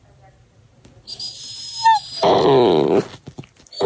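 Puppy vocalising: a short high squeak, then a drawn-out whine sliding down in pitch for just under a second, about halfway through. A soft rustling comes before it.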